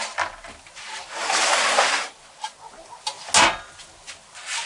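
A raw camel head being handled in a large aluminium pot: a stretch of rubbing and scraping, then one sharp knock about three seconds in.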